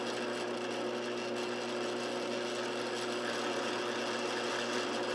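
Drill running steadily at its slowest speed, a masonry bit grinding into a broken hardened steel pin in a gearbox synchro hub to drill it out.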